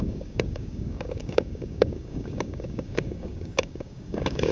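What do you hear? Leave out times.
Wind buffeting the microphone of an outdoor camera, a rough low rumble, with scattered sharp clicks and ticks through it.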